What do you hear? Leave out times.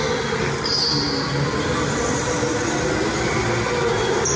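Electric go-karts running on an indoor concrete track, their tyres squealing through the corners.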